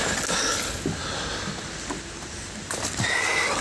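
A short breathy sniff close to the microphone about three seconds in, over faint background noise.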